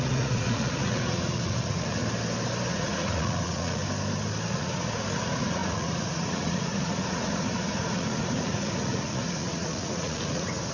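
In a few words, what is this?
mower engine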